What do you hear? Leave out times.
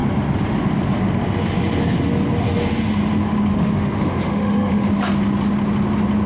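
A 2011 NABI 40-foot transit bus's Cummins ISL9 diesel engine and ZF Ecolife automatic transmission running, heard on board.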